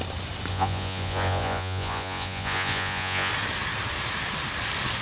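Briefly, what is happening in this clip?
Sliced mushrooms frying in butter in a frying pan over a wood campfire: a few light clicks as slices go in.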